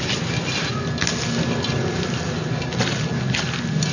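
Chopped spinach sliding out of a plastic colander into a metal pot: a faint, soft rustle, with one sharp tap about a second in, over a low steady hum.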